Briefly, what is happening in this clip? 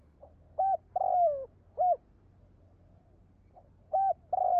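Spotted dove cooing: a three-note phrase.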